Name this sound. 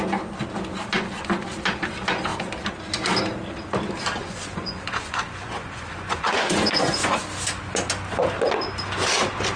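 wheel removal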